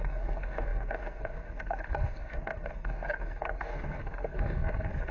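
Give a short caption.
A bicycle rolling down a rough dirt track, with wind rumbling on the microphone and irregular clicks and rattles from the bike over the bumps.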